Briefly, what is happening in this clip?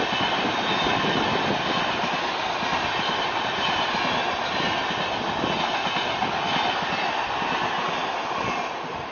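Express train coaches running past close by at speed, their wheels rumbling and clattering along the track.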